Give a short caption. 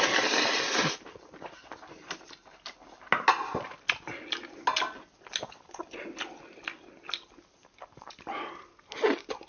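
Close-miked eating.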